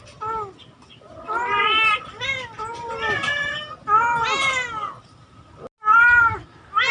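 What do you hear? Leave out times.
Kittens meowing over and over.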